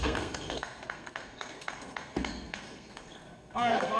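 Table tennis ball clicking against bat and table in a quick, even series of light taps, about four a second, with a voice calling out just before the end.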